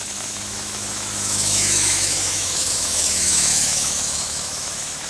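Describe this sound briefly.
Motor vehicles passing on a rain-wet road, their tyres hissing on the wet surface over a low engine hum.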